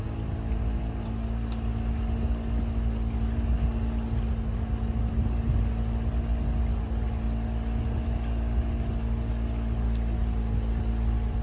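A small boat's motor running steadily at an even pitch under way, with a low rumble beneath it.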